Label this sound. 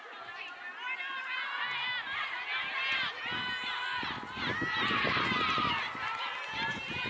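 shouting voices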